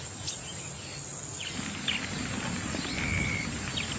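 Savanna wildlife ambience: a steady high insect drone with a few short bird chirps over it. A low rumbling noise swells in from about two seconds in.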